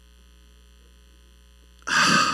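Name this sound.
sigh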